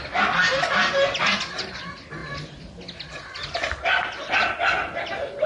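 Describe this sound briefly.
Farmyard animals calling: a run of short, repeated calls.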